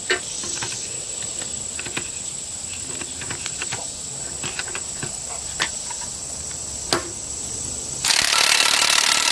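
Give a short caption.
Lever-action grease gun pumped into the kingpin's grease fitting, with faint scattered clicks.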